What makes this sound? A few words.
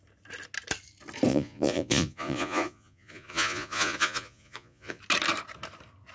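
plastic packaging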